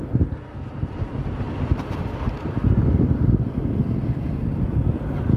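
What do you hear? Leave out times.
Wind buffeting the microphone of a camera carried on a moving motorcycle.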